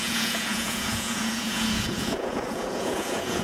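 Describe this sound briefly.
GWR King class four-cylinder steam locomotive 6024 King Edward I on the move, a steady rushing noise.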